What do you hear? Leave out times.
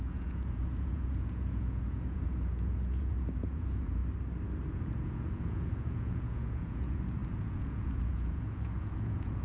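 Steady low rumble of distant road traffic, with faint small clicks of a cat crunching dry kibble.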